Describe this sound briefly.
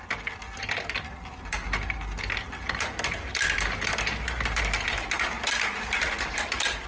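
Marble-run balls rolling and clattering along plastic TrixTrack wave slopes, wooden track pieces and plastic spiral chutes: a steady run of quick clicks and rattles.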